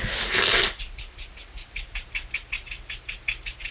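Marker tip flicked in quick short strokes across white cardstock: faint light scratches, about five a second. A short breath comes in the first second.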